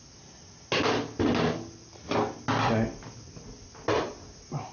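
Metal knocks and rattles of an electric golf cart's frame and removed parts being handled, with a hand tool set against the frame: about five sharp knocks, each ringing briefly, the loudest about a second and nearly three seconds in.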